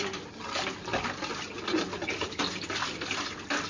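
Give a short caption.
A hand swishes and stirs warm water in a plastic bowl, dissolving yeast for a dough sponge, with irregular light splashes and knocks against the bowl.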